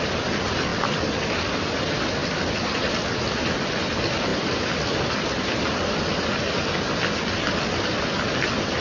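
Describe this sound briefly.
Steady gentle rain: an even hiss of falling rain with the odd single drop ticking.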